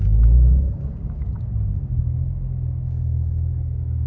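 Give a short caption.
Porsche 911's flat-six engine heard from inside the cabin, running at low speed in slow traffic as a steady low drone.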